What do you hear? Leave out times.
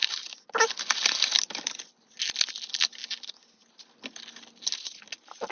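Clear plastic blister bubble of a Hasbro Retro Collection action figure package crackling and crinkling as hands pull the figure out of it, in irregular bursts with short pauses.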